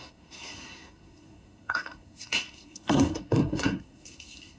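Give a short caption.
A paper sheet and cutting mat sliding softly on a tabletop.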